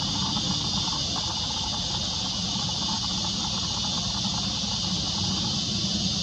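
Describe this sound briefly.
Steady, high-pitched insect chorus.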